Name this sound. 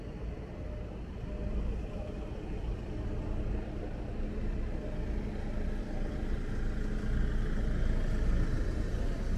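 vehicle engine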